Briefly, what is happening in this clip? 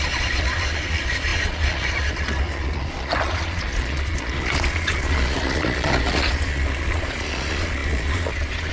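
Steady low wind rumble and water noise around a small fishing boat while a bass is played and landed, with scattered sharp clicks and knocks.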